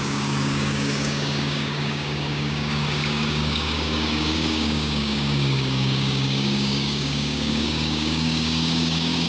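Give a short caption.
Heavy trucks' diesel engines running under load, their pitch dipping and rising as they work through the bend, with cars and a motorcycle passing.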